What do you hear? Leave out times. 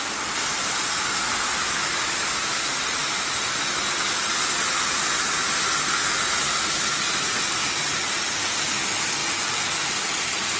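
Several Märklin H0 model trains running at once on pressed-steel M-track: a steady rolling rattle of metal wheels on the track together with the whir of their AC motors.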